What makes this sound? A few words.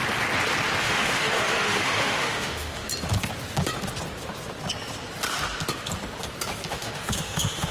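badminton rally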